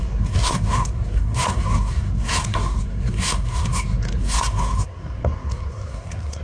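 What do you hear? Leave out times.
Knife chopping food on a cutting board.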